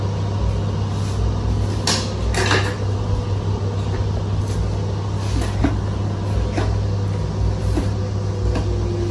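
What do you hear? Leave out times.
A steady low hum, like a machine running, with a few faint clicks over it.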